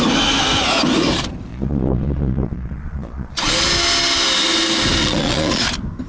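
Makita cordless drill boring pilot holes in the centre of a rib of 0.5 mm sheet-metal roofing before the roofing screws go in. One run of the drill motor's whine stops about a second in, and a second run of about two and a half seconds starts near the middle.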